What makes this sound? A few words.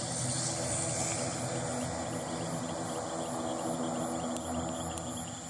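aircraft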